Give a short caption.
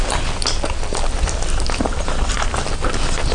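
Close-miked chewing and wet mouth smacks of a person eating Indian rice and vegetable dishes with her hand, with soft squishing and clicks of fingers mixing food on a steel plate. The small irregular clicks run throughout.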